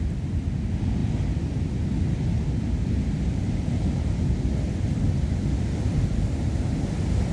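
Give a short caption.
Large ocean surf breaking against and beneath a pier: a steady, heavy low rumble of waves with wind buffeting the microphone.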